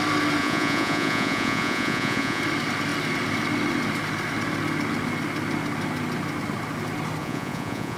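Hobart 7.5 hp, 3,450 RPM three-phase electric motor coasting down with its power switched off, a steady machine whir that slowly fades.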